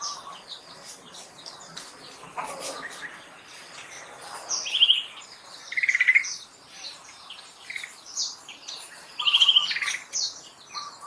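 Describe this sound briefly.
Wild birds chirping and calling: scattered short high notes of several kinds.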